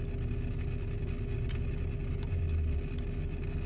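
Steady low hum of a car, heard from inside its cabin, with a few faint clicks.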